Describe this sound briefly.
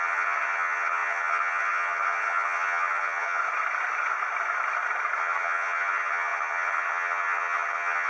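Steady rolling noise of an OO-gauge model railway wagon running along the track, heard from on board the moving wagon, an even hum without distinct clicks.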